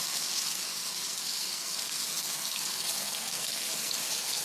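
Food frying in a pan on a stovetop: a steady sizzling hiss full of small crackles and pops.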